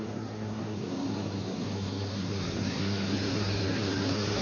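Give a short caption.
Heavy tractor-trailer's engine running with a steady low hum, growing steadily louder as the truck approaches through a flooded mud track.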